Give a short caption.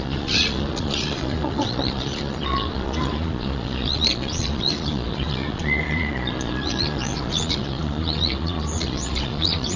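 Eurasian tree sparrows chirping faintly.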